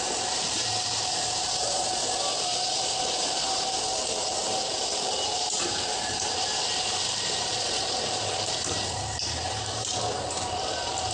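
Hot oil sizzling steadily around a round of flatbread dough frying in a small pan, with a few sharp clicks of a metal spatula against the pan in the middle.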